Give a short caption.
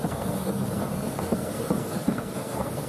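Rebuilt Bulleid West Country class steam locomotive 34027 'Taw Valley' and its coaches moving past.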